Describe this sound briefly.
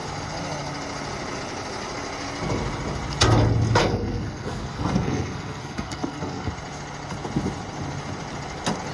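Garbage truck's diesel engine idling, with sharp clanks and knocks.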